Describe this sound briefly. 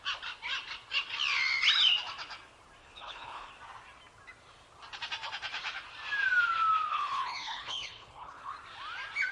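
Several birds singing together: busy chirps and trills.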